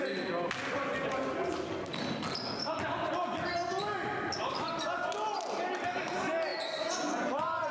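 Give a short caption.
Live basketball play on a gym court: the ball bouncing on the hardwood, sneakers squeaking in short bursts as players cut and stop, and players' voices calling out.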